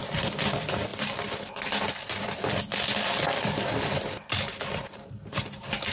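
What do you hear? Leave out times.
Hands crushing and squeezing blocks of white gym chalk into powder: a dense run of irregular dry crunches and crackles, with one brief pause.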